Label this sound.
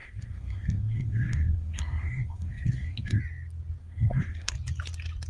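bird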